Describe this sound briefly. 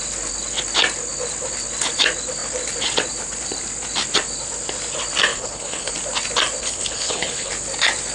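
Short, sharp knife strokes shaving curls off a wooden stick with a homemade folding knife whose blade was made from a file.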